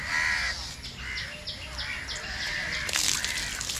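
Crows cawing, about five harsh calls in a row. About three seconds in comes a short splash of water poured from a mug over the hanging goat carcass.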